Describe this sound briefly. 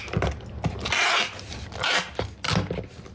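Plastic-wrapped items rustling as they are packed into a cardboard box.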